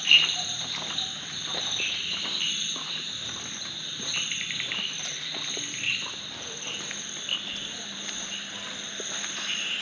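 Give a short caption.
Evening chorus of crickets and frogs: steady high insect trills with scattered chirping calls.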